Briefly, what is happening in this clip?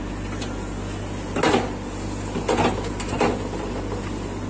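Plastic Sistema microwave rice steamer knocking and scraping against the microwave and the counter as it is lifted out and set down: a series of separate knocks and clatters.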